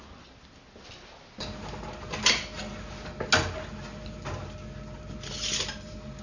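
A few sharp clinks and knocks of tools being handled, with a short hiss near the end, over a steady hum.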